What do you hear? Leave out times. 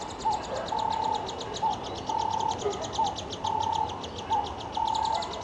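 Scattered high bird calls over steady outdoor background noise.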